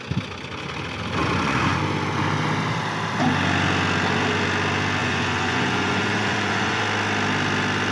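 Fiat 480 tractor's three-cylinder diesel engine revving up about a second in, then running hard and steady at full load as it strains to pull a loaded brick trolley stuck in soft ground.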